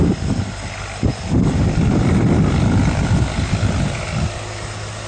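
Gusty wind buffeting the microphone: an uneven low rumble that swells and drops every second or so.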